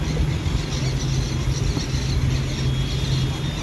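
Open-air background at a football pitch: a steady low hum with faint, distant voices and shouts.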